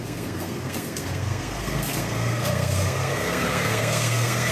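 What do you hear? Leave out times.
Cardboard shipping box being cut open and handled.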